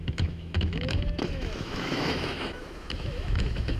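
Skis sliding and scraping over packed snow, with a scattering of sharp clicks and knocks.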